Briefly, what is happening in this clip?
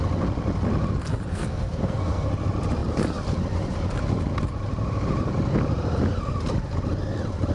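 Honda Africa Twin's parallel-twin engine running at slow trail speed, its pitch rising and falling a few times as the throttle is opened and closed, with wind noise on the microphone and a few sharp knocks.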